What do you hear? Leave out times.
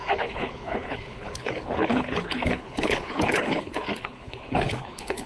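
Mountain bike rattling down a steep, rocky trail: a run of irregular clicks and knocks as the tyres strike stones and the chain and frame clatter.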